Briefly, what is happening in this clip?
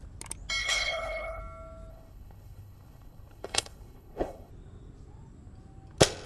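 Nerf Elite Dual-Strike blaster being fired, a spring-powered toy dart gun.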